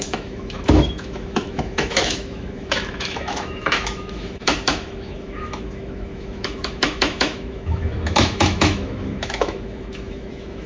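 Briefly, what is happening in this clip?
Kitchen clatter while cooking and plating food: dishes, a pan and utensils clinking and knocking on a countertop and stove.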